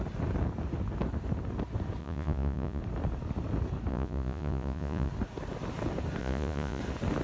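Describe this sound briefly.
Loud, steady drone of a coach bus's diesel engine and exhaust driving just ahead, mixed with rushing road and wind noise from the vehicle following close behind. The bus's exhaust is very loud.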